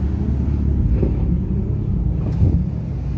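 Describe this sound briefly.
Car engines running at low revs, a steady low rumble as the cars roll slowly past.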